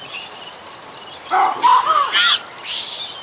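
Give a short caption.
High-pitched animal calls: runs of short falling chirps.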